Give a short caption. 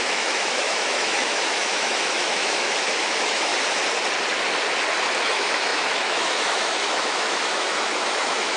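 Shallow stream rushing over a stony bed through riffles: a steady, even rush of water.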